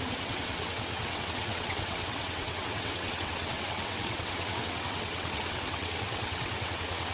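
Mahipar waterfall: several thin falls pouring down a rock face into a pool, a steady, even rush of water.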